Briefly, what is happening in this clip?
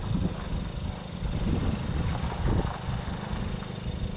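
Electric winch pulling a car out of soft dirt where its wheels had dug in, the winch motor running under load. A low rumble runs throughout.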